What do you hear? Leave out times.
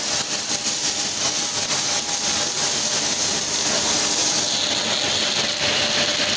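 Automated gantry welding of steel deck plates: steady welding-arc hiss with a faint machine hum underneath.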